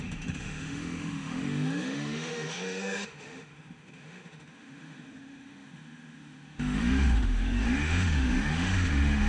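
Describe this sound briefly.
Off-road vehicle engine pulling in low gear.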